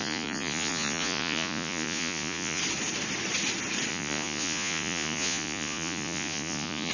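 Steady engine drone of the concrete machinery (mixer and pump) running during a concrete pour.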